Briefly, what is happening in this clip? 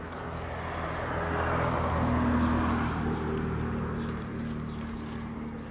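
A motor vehicle passing on the road close by.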